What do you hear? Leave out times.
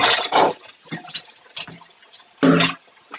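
Short splashes and clatter from a plastic bowl being handled in a steel kitchen sink.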